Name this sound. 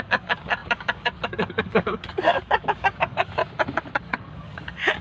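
laughter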